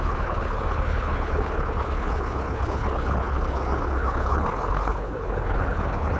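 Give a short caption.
Vintage tractors driving past one after another with their diesel engines running in a steady low throb.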